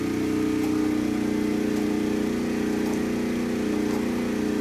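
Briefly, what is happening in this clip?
Westinghouse WPRO8500 portable generator's single-cylinder engine running steadily under a heavy whole-house load.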